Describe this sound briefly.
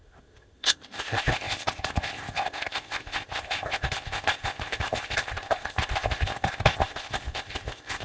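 Small seasoning dishes clinking a few times against the rim of a plastic mixing bowl as they are emptied in.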